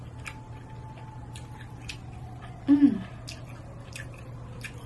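A person chewing grilled squid stuffed with chives, with irregular wet mouth clicks, and a short falling "mm" hum of enjoyment about three seconds in.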